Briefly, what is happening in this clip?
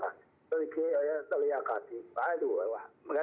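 Speech only: a voice talking in Somali, in phrases with brief pauses. It sounds thin and narrow, as over a phone line.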